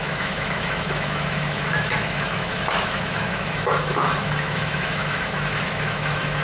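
A stainless steel pot lid clinks a few times against the pot as it is put on, over a steady low hum.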